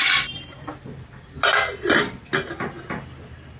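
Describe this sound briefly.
Metal ladle knocking and scraping against an aluminium cooking pot as chicken is stirred in water, in scattered separate clinks.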